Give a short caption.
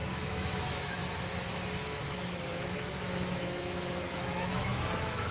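John Deere 8370R tractor's 9.0-litre six-cylinder diesel running steadily.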